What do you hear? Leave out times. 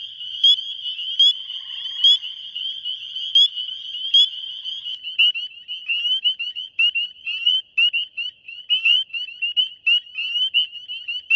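Spring peepers calling in a dense chorus.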